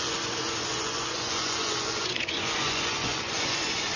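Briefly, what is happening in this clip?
Electric power sander running steadily, grinding back fiberglass around small holes in a boat's interior.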